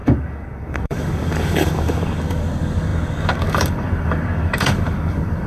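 Scattered light clicks and knocks of handling inside the cab of a tri-axle dump truck, over a low steady hum that comes in about a second in.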